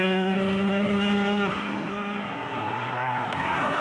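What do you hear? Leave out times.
Several track cars pass one after another through a tight corner, each engine note rising and falling as it brakes, downshifts and accelerates away. Tyres squeal as some cars slide through sideways.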